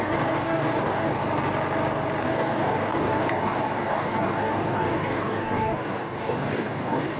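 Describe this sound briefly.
Car driving slowly along a dirt road: steady engine and tyre noise, with a few sharp ticks.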